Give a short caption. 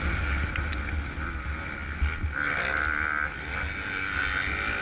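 Kawasaki KX250F single-cylinder four-stroke motocross engine heard from the rider's own helmet camera, revving up and down through the gears under race load, with wind noise and occasional thumps.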